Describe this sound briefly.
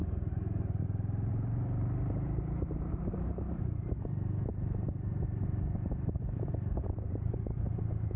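Motorcycle engine running steadily under way, with wind and road noise.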